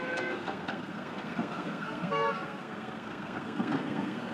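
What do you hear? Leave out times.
Tata Hitachi hydraulic excavator running steadily as it digs and lifts soil, amid street traffic noise.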